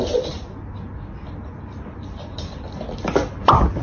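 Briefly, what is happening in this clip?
A few sharp knocks and bumps in a small room.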